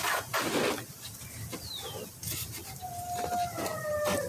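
Two short rustles near the start as the plant's stems are handled. Then, about three seconds in, a rooster crows once for about a second and a half, a steady note that falls at the end.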